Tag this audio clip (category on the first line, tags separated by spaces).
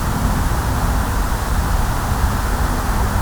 Soundscapes > Nature
raspberry-pi phenological-recording nature meadow alice-holt-forest natural-soundscape soundscape field-recording